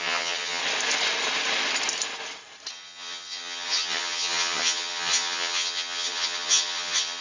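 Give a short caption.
A hand-lever sheet-metal stretcher clacking as its jaws grip and stretch the flange of a sheet-metal patch panel, mixed with the panel rattling and scraping as it is handled.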